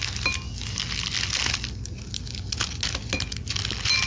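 Plastic candy wrappers crinkling as a hand rummages through a glass bowl of individually wrapped hard candies, in irregular rustling crackles.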